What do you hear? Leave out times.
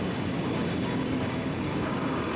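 Steady city street traffic noise.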